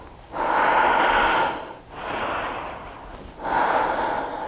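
A woman breathing deeply and audibly while holding a yoga pose: three long breaths, the middle one softer.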